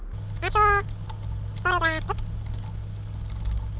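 Light clicking of computer keyboard keys as text is typed, with a man's voice sounding briefly twice and a steady low hum underneath.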